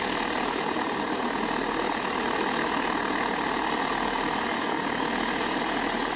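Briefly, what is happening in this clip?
Antonov An-22's Kuznetsov NK-12MA turboprop engines with contra-rotating propellers running steadily while the aircraft stands still, an even drone with a held whine.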